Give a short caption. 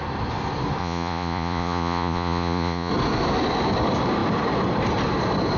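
Bombardier Flexity M8D-NF2 low-floor tram approaching on street-level track and passing close by.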